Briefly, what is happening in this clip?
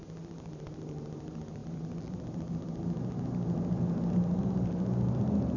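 Engine of a turbocharged John Deere super stock pulling tractor running hard under load on a pull, growing steadily louder.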